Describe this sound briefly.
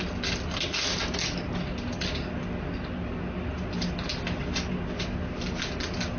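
Metallic foil card pack crinkling and crackling as it is opened by hand, in scattered irregular crackles.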